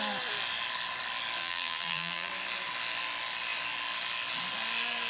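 Overhead-drive electric sheep shearing handpiece running, its cutter working across the comb with a steady high whine and hiss as it cuts through a lamb's fleece.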